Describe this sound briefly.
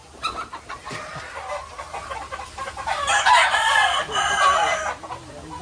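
Roosters crowing.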